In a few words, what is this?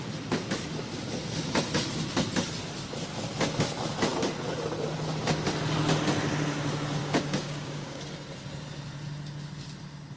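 train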